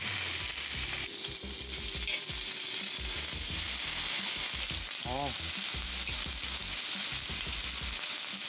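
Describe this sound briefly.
Bacon slices frying in fat on a round griddle pan over a portable gas stove, giving a steady, loud sizzle.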